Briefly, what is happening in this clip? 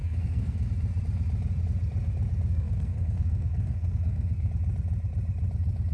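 Harley-Davidson Fat Boy's Milwaukee-Eight 114 V-twin idling steadily through a Vance & Hines stage 1 exhaust, a deep, even rumble with no revving.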